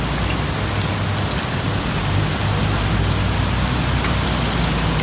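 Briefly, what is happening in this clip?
Steady storm rain falling on rooftops, an even hiss, with a low steady hum underneath.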